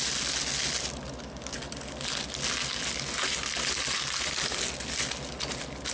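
Plastic bubble wrap crinkling and crackling as it is pulled off a toy locomotive, easing briefly about a second in.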